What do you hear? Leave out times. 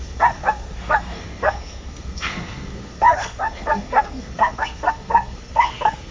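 A litter of young puppies whining and yipping.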